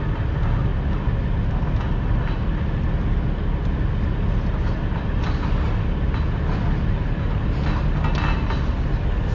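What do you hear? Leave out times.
Steel load chain clinking and rattling as it is lifted and pulled over a flatbed load.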